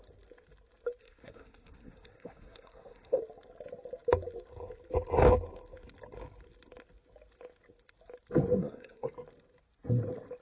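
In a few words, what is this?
speargun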